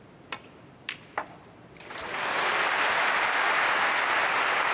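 Three sharp clicks of snooker balls, the cue striking the cue ball and balls knocking together, within about a second. About two seconds in, applause from a large arena crowd swells up and keeps going.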